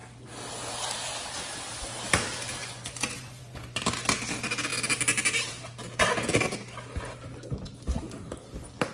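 A Pomeranian puppy playing with a rubber balloon on a tile floor: scattered clicks and taps of claws and the balloon on the tiles, with a stretch of scratchy rubbing in the middle as the puppy bites and mouths the balloon.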